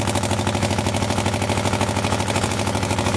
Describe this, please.
Soundscapes > Other
Wildcards Drag Race 2025